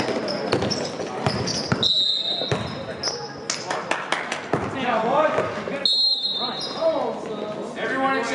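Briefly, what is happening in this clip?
Basketball game sounds in an echoing gym: the ball bouncing on the court, sneakers squeaking, and players and spectators shouting and talking without clear words.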